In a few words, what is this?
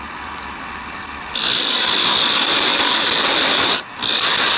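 wood lathe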